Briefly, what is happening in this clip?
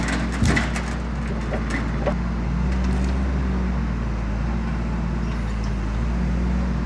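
The 6.7-litre six-cylinder diesel of a NOE 170-6R forestry skidder running steadily while its crane works a hardwood log in the grapple, with several sharp knocks of wood and steel.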